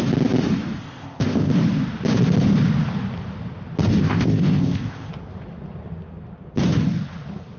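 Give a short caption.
Daytime fireworks display.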